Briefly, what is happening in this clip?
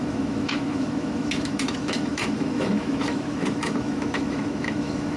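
Scattered metallic clicks and ticks of a hard drive being worked loose from a computer's metal drive cage.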